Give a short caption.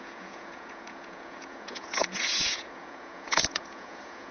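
Pages of an art book being turned and handled: a few short paper swishes and taps.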